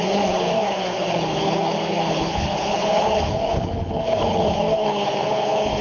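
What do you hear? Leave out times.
DJI Phantom FC40 quadcopter's brushless motors and DJI 9450 propellers, heard from the onboard GoPro: a steady buzzing whine whose pitch wavers slightly as the throttle shifts.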